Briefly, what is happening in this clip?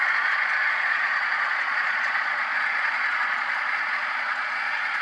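A steady hiss with faint, indistinct voices talking in the background.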